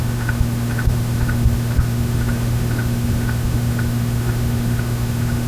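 A low steady hum with a soft, regular ticking about twice a second and a few low thumps about half a second in, cutting off abruptly into silence near the end.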